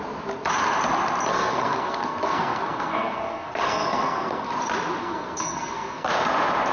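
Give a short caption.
Paddleball rally on an indoor court.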